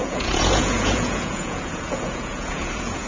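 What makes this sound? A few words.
tractor engine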